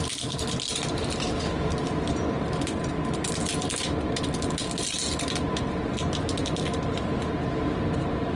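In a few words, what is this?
garlic peeling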